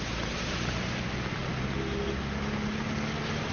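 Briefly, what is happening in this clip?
An engine running steadily, its low hum carried under a loud, even hiss.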